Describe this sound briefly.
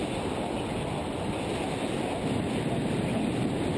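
Wind noise from the airflow of paraglider flight buffeting the microphone of a GoPro Hero 2 in an open housing.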